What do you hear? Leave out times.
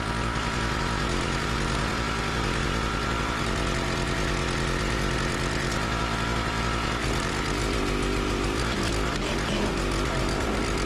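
Small gas engine of a Country Line 32-ton hydraulic log splitter running steadily, its sound changing a few times as the ram is driven through logs to split them.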